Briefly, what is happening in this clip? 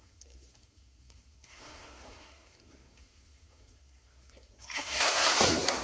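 A pig-tailed macaque moving through a shallow pool.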